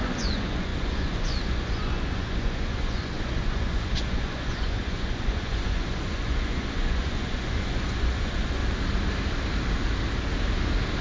Gongyuan Rd., Zhongzheng Dist., Taipei City - Traffic Sound
In the park entrance, Traffic Sound